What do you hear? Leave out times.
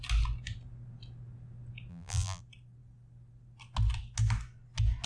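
Keystrokes on a computer keyboard typing a terminal command.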